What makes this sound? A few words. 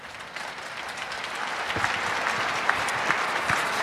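crowd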